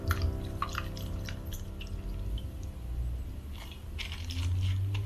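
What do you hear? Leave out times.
Hot milk tea pouring in a thin stream from a pan into a glass bowl of beaten eggs as a whisk stirs: soft liquid splashing with scattered light clicks. The slow pour tempers the eggs so they do not scramble.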